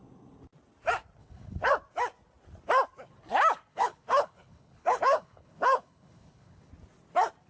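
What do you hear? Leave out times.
Corgis barking.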